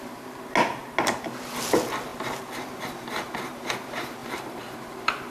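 Sharp clicks as a screw and screwdriver tip are set into a pilot hole, the loudest about half a second in, then faint rubbing and small ticks as a hand screwdriver turns the wood screw into the wood.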